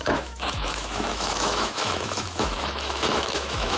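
Plastic poly mailer bag crinkling and tearing as it is pulled open by hand, with a sharp louder rip just after the start and another near the end.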